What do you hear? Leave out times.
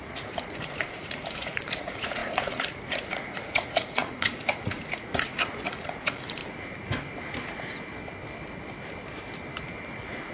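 Choux pastry dough for churros being beaten by hand with a silicone spatula in a nonstick pot as the eggs are worked in.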